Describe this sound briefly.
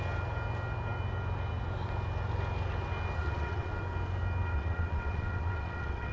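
Railway level-crossing bell ringing steadily over the low, even rumble of diesel locomotives running at idle.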